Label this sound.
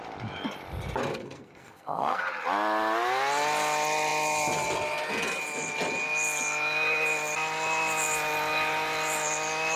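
small engine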